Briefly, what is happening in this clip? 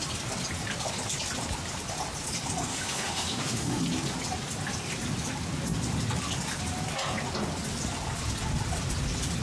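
Light rain dripping.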